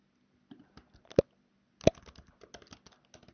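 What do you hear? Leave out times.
Computer keyboard and mouse clicks: scattered, uneven keystrokes with a few sharper, louder clicks among them.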